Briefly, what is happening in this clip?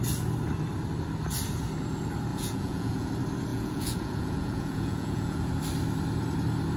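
Fire truck engines running as the trucks drive slowly past in procession.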